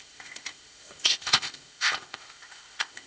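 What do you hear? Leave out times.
Handling noise at a workbench: irregular small clicks, taps and scrapes as a soldering iron and its cord are moved and turned in the hand.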